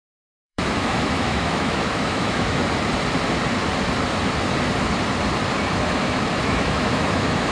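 Steady rushing noise with no distinct events, cutting in abruptly after about a second of total silence.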